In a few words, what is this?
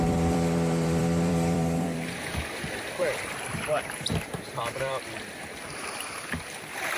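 outboard motor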